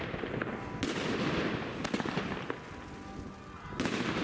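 Evolution Fireworks' Hexagon consumer firework going off: sharp shot reports about a second apart, with a gap before the last one, and noisy hissing between them as the shots rise and burst.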